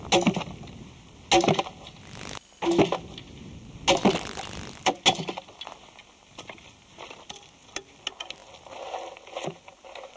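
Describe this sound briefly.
Sledgehammer blows driving a wedge into a pine log to split it lengthwise.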